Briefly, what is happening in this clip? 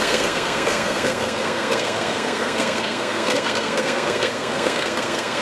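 Steady mechanical noise of a rail-mounted stone-cutting saw running as it cuts stone, with a few faint clicks.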